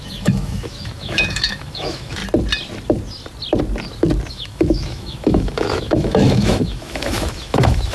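Regular thumping on wooden floorboards, about two knocks a second, from feet stamping across a plank porch.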